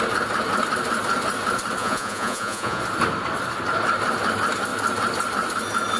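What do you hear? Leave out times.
Automatic double-wire chain link fence machine running as it weaves diamond wire mesh.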